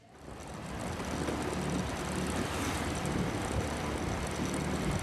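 Motor scooter running while riding along a street, its engine a steady low hum under a loud rush of air and road noise that builds over the first second.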